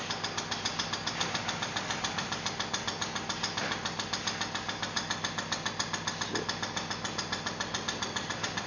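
A small machine running steadily with a fast, even knocking rhythm of about five or six beats a second, over a low hum.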